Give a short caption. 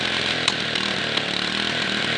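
Tuned-up Honda GX120 single-cylinder four-stroke engine running and being revved up and down over and over by hand at the throttle.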